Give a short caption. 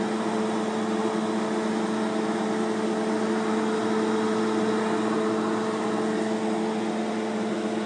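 Steady hum of an electric fan motor running at a constant speed.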